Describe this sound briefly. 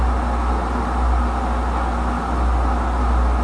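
Whirlpool Duet Steam front-load washer spinning its drum at the maximum 1300 RPM spin speed: a steady motor hum and whir of the drum at high speed.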